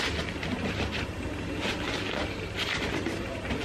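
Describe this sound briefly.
Soft rustling and handling of a black fabric pouch as it is opened and its contents are taken out, with scattered light clicks.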